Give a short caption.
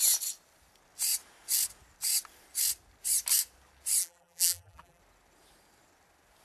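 Recoil pull-starter on a nitro RC buggy's glow engine, pulled in quick short strokes.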